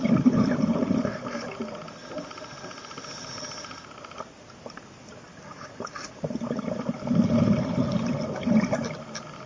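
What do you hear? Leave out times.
Scuba diver breathing underwater through a regulator.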